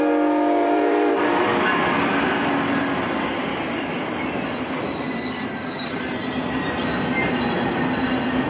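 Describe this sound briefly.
A freight train of covered hopper cars rumbling past, while a passing Amtrak train's Siemens Charger locomotive sounds its chord horn.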